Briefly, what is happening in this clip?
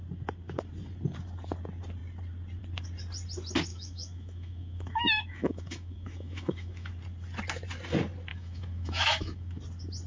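Kitten mewing in a few short high calls, among scattered light knocks and taps.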